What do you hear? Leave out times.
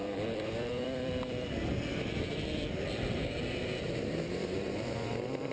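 1977 SWM 250RS two-stroke motocross engine heard from on board under hard riding, its pitch climbing and dropping again and again as the throttle is opened and shut.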